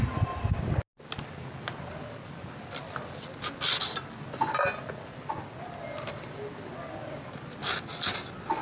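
Green vegetables being sliced against a bonti, a fixed curved iron blade: a few short, crisp cuts with pauses between them, strongest near the middle and again near the end.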